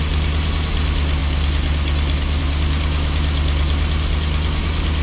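Motorhome's gasoline V8 engine idling steadily on fast idle while it warms up, heard from inside the cabin with the engine cover open, with an exhaust leak that is audible inside the coach.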